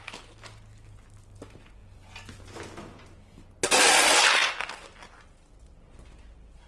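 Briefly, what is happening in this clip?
Shovel blade scraping across concrete as it is driven into a pile of dirt.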